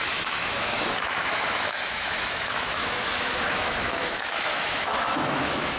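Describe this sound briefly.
Ice hockey warmup sounds: skate blades scraping and carving on the ice in repeated swishes, with several sharp cracks of sticks striking pucks and pucks hitting the boards.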